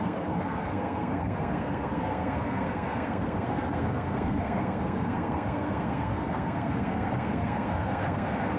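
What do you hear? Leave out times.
LRT Line 1 light-rail train running along its elevated track, heard from inside the car: a steady, loud rolling rumble of wheels on rails.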